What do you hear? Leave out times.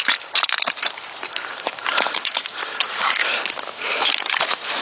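Hiking footsteps on loose rock scree: boots crunching and scuffing, with stones clicking and clattering underfoot in an irregular run of steps.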